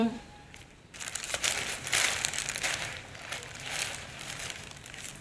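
A thin black plastic bag crinkling and rustling as a hand rummages through it. It starts about half a second in and goes on in uneven crackly rustles for several seconds.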